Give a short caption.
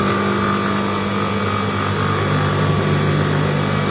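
Juki industrial sewing machine running with a steady motor hum that cuts in abruptly.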